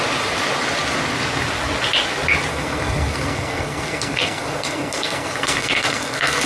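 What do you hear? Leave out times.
Ghevar batter of maida foaming and frying in hot desi ghee in a small kadhai.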